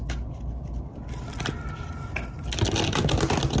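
Tarot cards being shuffled by hand: a few faint clicks at first, then a rapid run of card clicks and slaps from about three seconds in.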